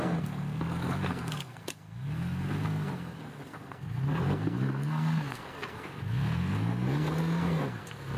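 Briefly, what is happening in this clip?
Four-wheel-drive vehicle's engine revving up and down over and over as it climbs a steep dirt track.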